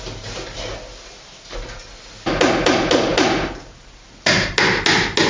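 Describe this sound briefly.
Hammer driving staples to fasten electrical cable to the wooden framing, in several quick runs of sharp blows with short pauses between.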